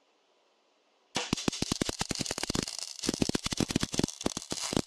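MAG welding torch of a home-built metal 3D printer striking its arc about a second in and laying down a steel weld bead: loud, rapid, irregular crackling and popping.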